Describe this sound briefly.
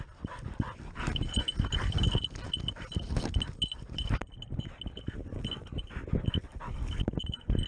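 Hunting hound panting and scuffling through undergrowth as it bites and holds a wild boar, with a steady bell-like high ringing pulsing over the commotion.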